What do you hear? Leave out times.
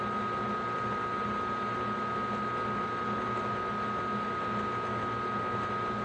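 Homge milling machine running a roughing end mill through an aluminium block: a steady high whine over the noise of the cut.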